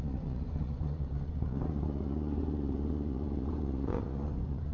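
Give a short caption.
Harley-Davidson Road Glide's Screamin' Eagle 128 V-twin with a Khrome Werks 2-into-1 exhaust, running under way. Its pitch shifts a few times as the throttle changes.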